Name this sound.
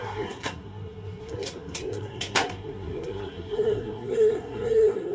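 tone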